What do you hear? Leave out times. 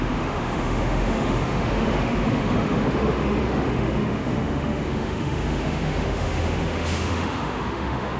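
Road traffic on a multi-lane city street: cars and buses passing in a steady rumble.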